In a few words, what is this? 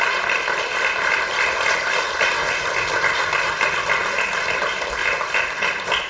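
audience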